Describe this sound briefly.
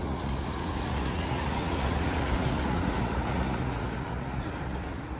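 Motor vehicle noise.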